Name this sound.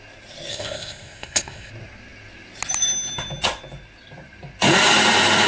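hand blender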